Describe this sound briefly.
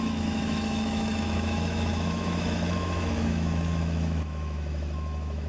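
John Deere 672B motor grader's diesel engine running steadily under load.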